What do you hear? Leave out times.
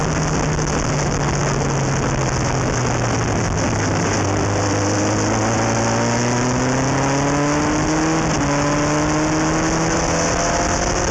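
Legend race car's Yamaha motorcycle engine running hard, heard loud from a bonnet-mounted onboard camera with heavy wind rush over the microphone.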